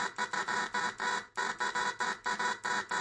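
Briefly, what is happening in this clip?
Geiger counter beeping as it detects X-rays from a rotating-anode X-ray tube pulsed at about 20 kV. There are three separate beeps.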